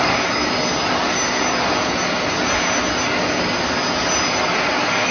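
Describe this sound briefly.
World Dryer SLIMdri (L-971A) hand dryer triggered by its hand sensor.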